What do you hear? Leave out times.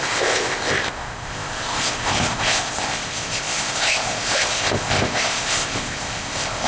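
Rustling and crinkling as a quilted fabric mat and foil-faced insulation sheets are handled, folded and smoothed flat by hand.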